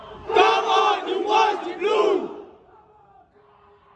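A crowd of football supporters chanting together in unison: a loud shouted chant in four strong beats from about half a second to two and a half seconds in, then dropping back to fainter singing.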